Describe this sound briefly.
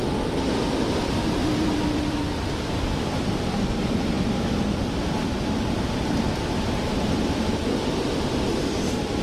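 Wind rushing over the microphone of a camera fixed to a tandem hang glider's wing frame in flight: a loud, steady roar, with faint tones that slowly rise and fall in pitch.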